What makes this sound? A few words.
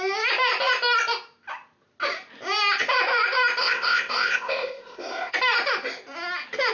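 baby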